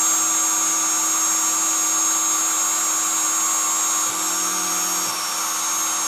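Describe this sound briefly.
CNC router spindle running steadily with a high whine while its 2 mm three-flute end mill cuts shallow lettering into a wooden board.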